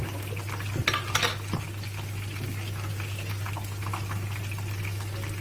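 Sliced onions sizzling in oil in a clay tajine, with a steady fine crackle and a couple of louder pops about a second in.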